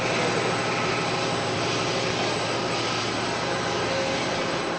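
Single-screw snack puffing extruder line running: a steady, dense machine noise with a thin high whine held throughout.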